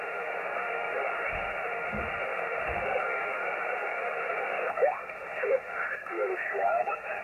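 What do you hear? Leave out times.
Yaesu FT-897 transceiver's receiver audio while its dial is tuned across the 40-metre amateur band in lower sideband: steady band hiss, with sideband voice signals sliding in pitch as the dial passes them.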